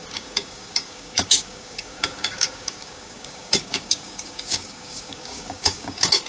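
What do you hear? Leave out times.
Metal parts of a Dinky diecast Hawker Hurricane Mk II toy aeroplane clicking, clinking and scraping as it is handled and taken apart with a small screwdriver. The taps and clicks are irregular.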